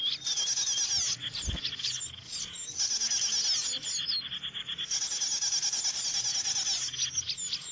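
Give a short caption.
A dense chorus of small songbirds: many high-pitched chirps and fast trills overlapping without pause, a bird-lure recording for attracting small birds.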